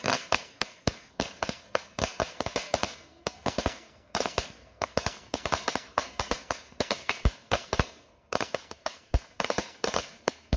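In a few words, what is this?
firecracker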